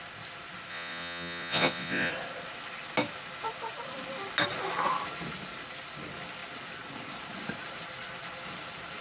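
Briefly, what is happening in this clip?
Metal ladle stirring potato curry in a shallow pan over a wood fire: scattered sharp clinks and scrapes of the ladle on the pan, over faint steady sizzling of the frying curry.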